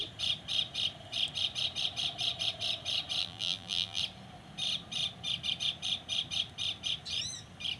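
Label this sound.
bird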